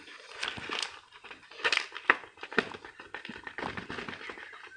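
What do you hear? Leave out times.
Hand-polishing of a clear-coated plastic model car body with coarse polishing compound.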